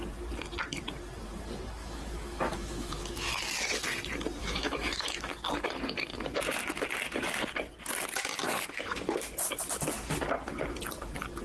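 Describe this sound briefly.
Close-miked ASMR handling of a soft green crepe-wrapped cream dessert being squeezed, torn and pressed.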